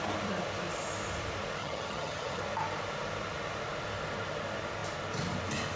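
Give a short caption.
Kitchen wall cabinet and dishes clattering as things are taken down from the shelf.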